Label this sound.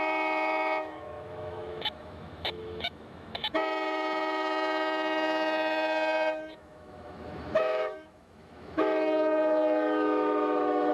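freight train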